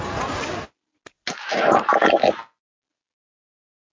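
Outdoor background noise picked up by a phone microphone on a live call cuts off abruptly to dead silence just under a second in. A single click and then a loud burst of sound lasting about a second break the silence near the middle, before it drops out again: the call audio is dropping out because of a failing headset connection.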